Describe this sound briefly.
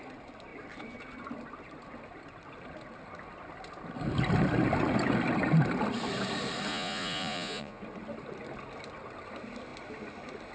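Scuba diver breathing through a regulator underwater.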